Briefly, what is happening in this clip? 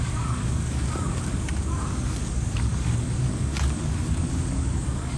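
Outdoor ambience: a steady low rumble with a constant high hiss over it, and a few scattered light clicks.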